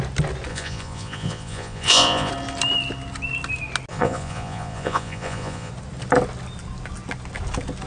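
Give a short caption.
Thin bamboo skewers poking into raw chicken legs and knocking on wooden chopping boards: scattered, irregular taps and clicks.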